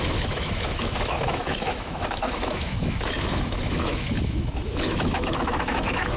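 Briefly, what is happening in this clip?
Wind buffeting the microphone of an action camera on a mountain bike descending a dirt trail, over a steady low rumble of knobby tyres on the ground and rattling knocks from the bike over bumps.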